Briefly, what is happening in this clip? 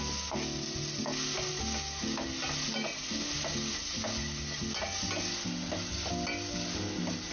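Sliced onions frying and sizzling in butter in a stainless steel pot, stirred with a wooden spatula that clicks and scrapes against the pot.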